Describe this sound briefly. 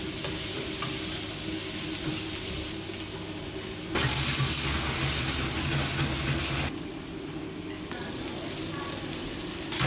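Food sizzling hard in a wok over a high gas flame as it is stir-fried, with a metal spatula scraping and clicking against the wok. The loudness jumps up and down abruptly several times.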